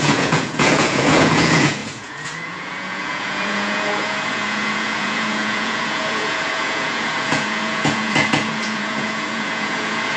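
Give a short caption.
Electric juicer switched on and running, its motor loaded as pineapple and lime are pressed down the feed chute.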